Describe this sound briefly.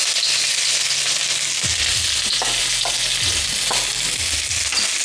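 Vegetables sizzling in a hot wok as they are stir-fried, with sharp clicks of stirring against the pan.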